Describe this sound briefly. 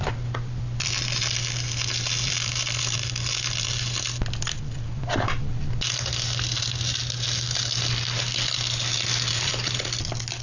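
Hands handling a cardboard mailer box and rolls of decorative PET/washi tape: crinkling, rustling and the crackly tearing of tape being unrolled and peeled, with a few sharp taps, over a steady low hum.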